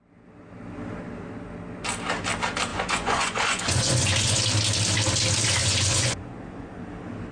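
A kitchen tap running hard into a sink for about two seconds while mackerel fillets are rinsed, cut off suddenly, after a few seconds of crinkling and rustling.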